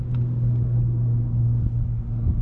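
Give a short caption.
Boat engine running steadily, a deep continuous drone with a fainter higher hum above it.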